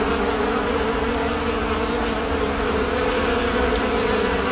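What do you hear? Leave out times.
Honeybees at a wooden hive entrance.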